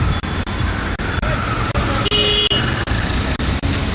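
City road traffic noise, a steady rumble of passing vehicles, with a short higher-pitched tone a little past the middle.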